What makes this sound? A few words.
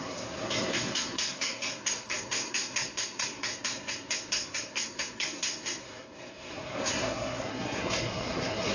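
chipping hammer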